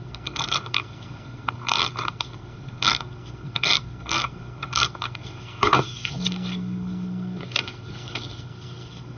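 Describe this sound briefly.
Tape runner laying adhesive onto paper strips.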